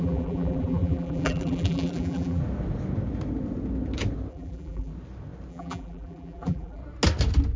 heavy door open close outside to inside
A heavy-duty studio door opening and closing from outside in the loud hallway to inside the studio.
open, loud, heavy, close, closing, opening, quiet, hallway, thud, door, iron, studio